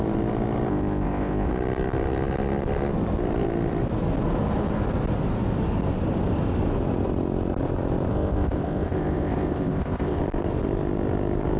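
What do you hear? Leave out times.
Kawasaki Ninja 650's parallel-twin engine running under way.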